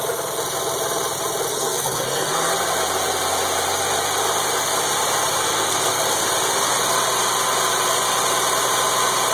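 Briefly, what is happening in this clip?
Nissan 300ZX twin-turbo 3.0 L V6 (VG30DETT) running at idle during a coolant-funnel test for a suspected head gasket leak. The idle speed steps up a few times.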